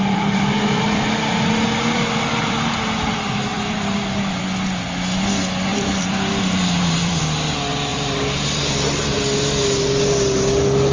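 4x4 SUV engine working hard under load as it struggles up a steep, muddy off-road slope and fails to climb it. The revs sag about two-thirds of the way through and then rise again near the end.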